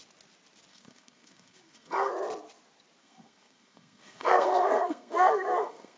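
Dogs barking in three short bouts, one about two seconds in and two close together near the end.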